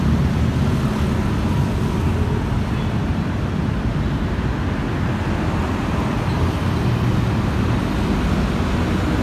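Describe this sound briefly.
Road traffic.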